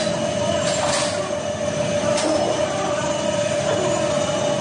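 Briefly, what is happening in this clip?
A steady high whine, like a machine running, continues throughout over workshop background noise.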